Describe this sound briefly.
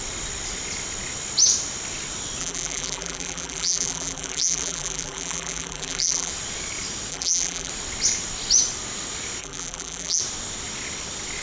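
Outdoor insect drone, a steady high-pitched buzz.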